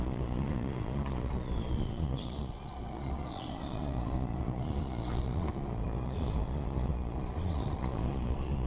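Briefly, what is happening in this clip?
Go-kart running flat out through the corners, heard from the driver's helmet.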